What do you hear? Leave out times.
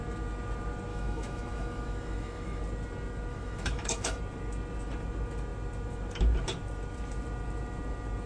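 Steady hum made of several fixed tones.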